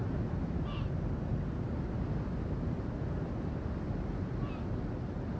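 Steady rush of wind and sea water heard from the deck of a moving ferry. A gull gives a short call twice, about half a second in and again near the end.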